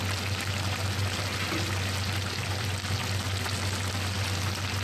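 Thick onion-tomato masala sizzling in an aluminium kadai on the stove: a steady crackling hiss with a low hum underneath.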